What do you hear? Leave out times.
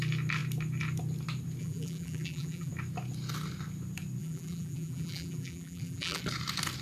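Two cats chewing dry kibble: a run of irregular small crunches, some closer together, others spaced out. A steady low hum runs underneath.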